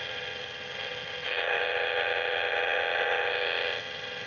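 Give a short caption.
High-frequency RF meter's audio buzzing steadily as it picks up the microwave signal of a cordless phone base.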